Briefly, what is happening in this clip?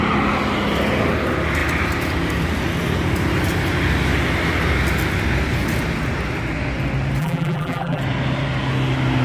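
Road traffic on the adjacent street: a continuous rumble of car engines and tyres that swells and eases as vehicles pass.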